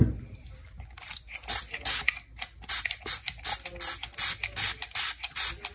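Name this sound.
spray bottle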